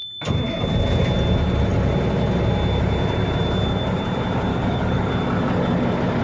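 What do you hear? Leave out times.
Cummins NHC 250 14-litre diesel engine of an M923 5-ton military truck starting.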